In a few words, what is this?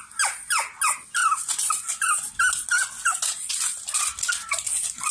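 puppy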